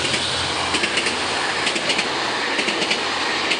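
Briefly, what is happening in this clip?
GO Transit diesel-hauled commuter train approaching and passing at speed.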